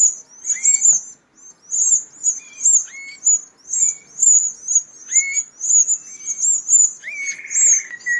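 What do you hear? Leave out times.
Canary chicks begging to be fed.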